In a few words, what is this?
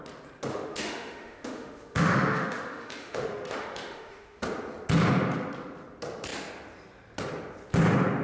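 basketball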